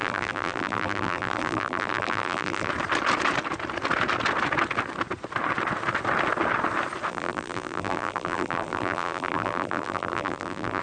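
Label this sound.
wind and waves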